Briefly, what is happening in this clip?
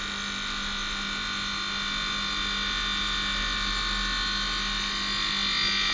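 Compressor motor running steadily, building pressure to push flushing fluid through an air conditioner's capillary tube: a steady whine with a low hum, growing slightly louder.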